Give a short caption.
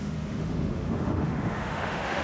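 Street traffic in slush.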